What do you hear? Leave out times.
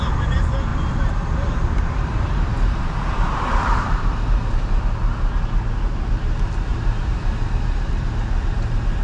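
Road noise inside a moving car on a wet street: a steady low engine and tyre rumble with tyre hiss.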